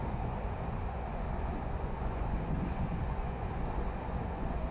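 Passenger train running at speed, heard from inside a coach: a steady rumble of the wheels on the rails with rushing air noise.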